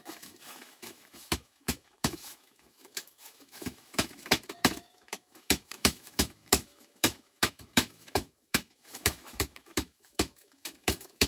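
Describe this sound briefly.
Machete blade striking and trimming bamboo strips: a long run of sharp knocks and cracks.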